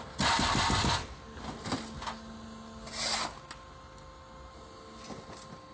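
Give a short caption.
Hydraulic breaker on a remote-controlled demolition robot hammering into a concrete roof slab.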